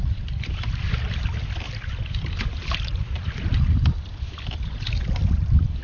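Wind buffeting the microphone in a strong, uneven rumble, with choppy waves slapping and splashing against a plastic kayak hull.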